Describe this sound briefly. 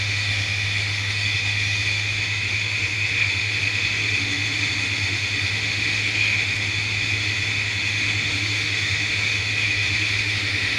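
Snowmobile engine running steadily while the sled rides along a snow trail.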